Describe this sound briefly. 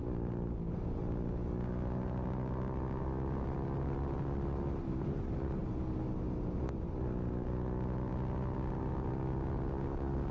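Yamaha motorcycle engine running at road speed, its pitch rising and falling with the throttle.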